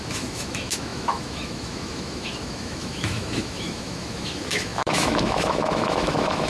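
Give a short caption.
Scattered small sharp clicks of raw potato being cut against an upright curved blade, over a faint steady insect drone.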